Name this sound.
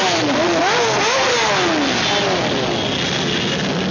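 motorcycles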